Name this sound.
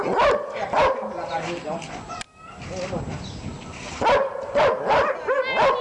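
dog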